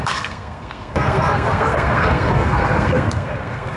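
A baseball bat cracks sharply against the ball once on a swing. It is followed by background voices chattering.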